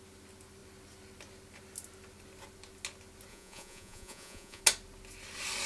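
Small clicks and taps of thin acrylic case panels being handled and fitted, with one sharper click about four and a half seconds in and a brief rustle near the end, over a steady low electrical hum.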